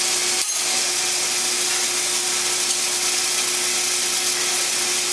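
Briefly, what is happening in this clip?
Forge blower running.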